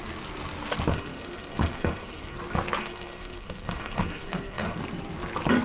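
A hand squelching and slapping as it rubs chili powder, turmeric and a ground spice paste with oil into raw mutton pieces, a faint wet mixing noise broken by scattered soft clicks and slaps.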